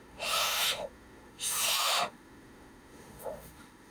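A new, stiff oracle card deck being shuffled by hand: two brief brushing slides of cards against each other, the second louder, and a faint one near the end.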